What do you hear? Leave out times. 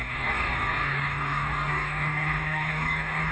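Vehicle engine running steadily at road speed, heard from onboard, over a constant rush of road and wind noise.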